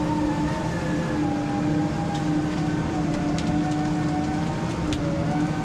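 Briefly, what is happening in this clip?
Weiler S340 grapple skidder running under load while dragging logs.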